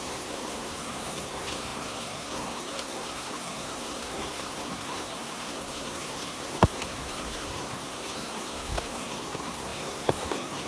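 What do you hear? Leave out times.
Steady rain falling on a Napier truck tent's fabric and the pickup around it, with a few louder single drops striking now and then.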